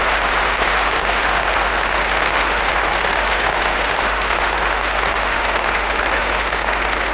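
Audience applauding: a dense, steady patter of many hands clapping that starts to thin out near the end.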